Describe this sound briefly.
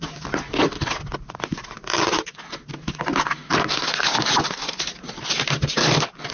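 Plastic bags crinkling and rustling as food is handled and unpacked, with sharp irregular clicks and knocks.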